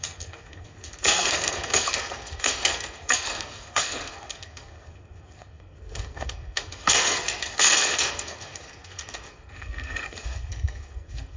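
Sharp metallic strikes from hand-tool work on a welded-wire animal fence: five hits about two-thirds of a second apart, then two more a few seconds later.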